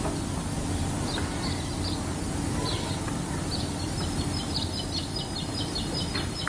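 Small birds chirping over a steady background noise, with a quick run of high chirps in the second half.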